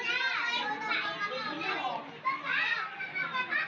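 Several young children's high-pitched voices chattering and calling out over one another without pause, the hubbub of a room full of small children.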